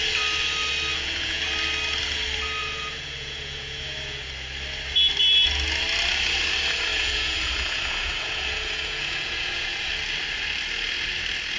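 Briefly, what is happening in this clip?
Caterpillar 259D compact track loader's diesel engine running as the machine drives off over snow, its note rising and falling as it moves and growing fainter as it goes.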